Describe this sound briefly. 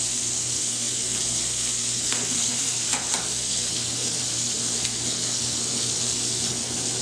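Scallops sizzling in hot oil in a sauté pan on a gas range, a steady hiss, with a few light taps of metal tongs against the pan as they are turned. A steady low hum runs underneath.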